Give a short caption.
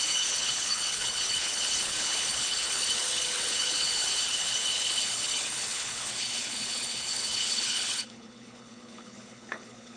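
Bandsaw blade cutting through a block of wood with a loud, high-pitched whine.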